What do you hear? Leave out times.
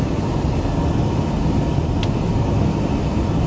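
Steady road and engine noise of a car driving on a paved highway, heard from inside the cabin: mostly a low, even rumble.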